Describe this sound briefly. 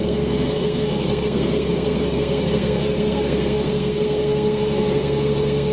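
Mercedes OM447h diesel engine and ZF 5HP-500 automatic gearbox of a 1994 Mercedes O405N bus running under way, heard from inside the passenger cabin.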